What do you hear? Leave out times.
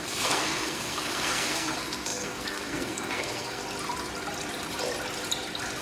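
Aquarium aeration and filter water bubbling and trickling steadily, with a faint steady hum underneath.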